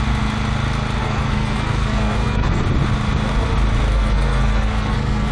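An engine running steadily at a constant speed, getting briefly louder about two and a half seconds in.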